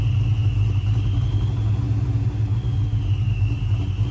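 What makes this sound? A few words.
car engine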